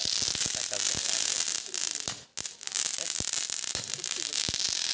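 A run of firecrackers going off: rapid sharp cracks and bangs over a steady crackling hiss, with a short break about two and a half seconds in.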